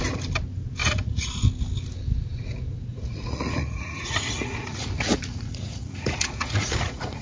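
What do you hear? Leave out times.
Axial SCX10 II scale RC rock crawler's electric drivetrain running as it climbs rock.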